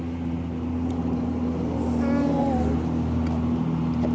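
A motor vehicle's engine running with a steady hum that slowly grows louder.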